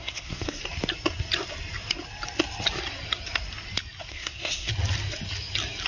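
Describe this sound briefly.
Clatter of tableware and eating: many irregular, sharp clicks and taps.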